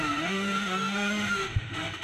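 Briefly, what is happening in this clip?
KTM 125 two-stroke motocross engine revving hard and falling back again and again as the rider works the throttle and gears.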